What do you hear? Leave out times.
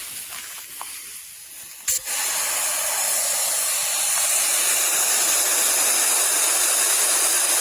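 Compressed air hissing into a flat tire through its valve stem from an air chuck.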